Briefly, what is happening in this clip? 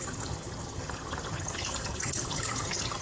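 Thin stream of coconut milk pouring into a pan of simmering mutton curry, over light bubbling and crackling from the pot.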